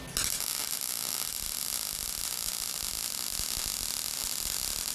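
MIG welding arc on mild steel, a steady crackling hiss that starts about a third of a second in as a steel clip is welded onto the frame.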